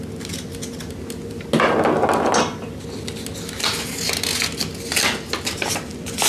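Folded paper slip being opened and unfolded by hand: a loud rustle about one and a half seconds in, then several sharp paper crackles.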